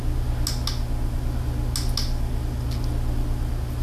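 Push buttons on a NextLight Pro Series grow-light controller clicking a few times as its settings menu is scrolled, over a steady low hum.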